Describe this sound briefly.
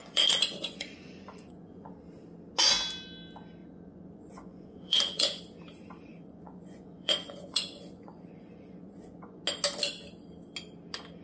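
Scattered clinks, taps and knocks of kitchen utensils: a metal spoon, a glass jar and a stainless steel mixing bowl.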